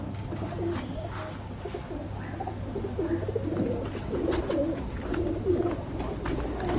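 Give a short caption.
A flock of domestic pigeons cooing, many low coos overlapping in a steady chorus.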